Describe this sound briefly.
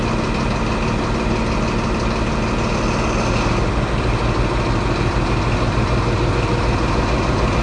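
Class 43 HST power car's diesel engine running at the platform.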